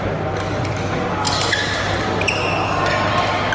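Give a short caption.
Badminton rally in a large hall: rackets hitting the shuttlecock, sharp cracks at irregular intervals over a bed of voices.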